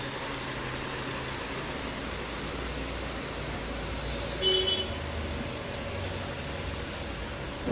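Steady background hum and hiss of a quiet room, with one brief, faint high-pitched tone about halfway.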